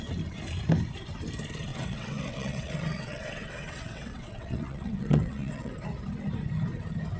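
Steady low rumble of car engines and slow traffic heard from inside a car on a flooded road, with two sharp knocks about four seconds apart.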